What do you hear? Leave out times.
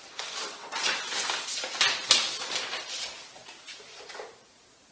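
Paper picture cards being pulled off a whiteboard and handled in a stack: rustling paper.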